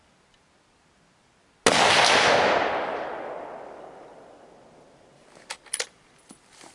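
.30-06 rifle firing a single shot, a sharp crack about one and a half seconds in that rolls away in a long echo over about three seconds. A few short clicks follow near the end.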